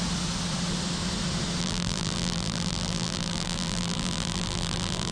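Heller CP 6000 five-axis machining center running a simultaneous 5-axis finishing pass with a ball end mill on a pump housing: a steady spindle hum over an even hiss.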